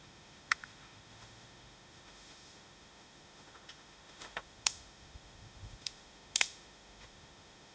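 Dry twigs snapping and crackling as a small kindling fire is lit and the sticks are shifted in a stainless-steel fire pit: a few separate sharp snaps, most of them in the second half, the loudest a double snap near the end.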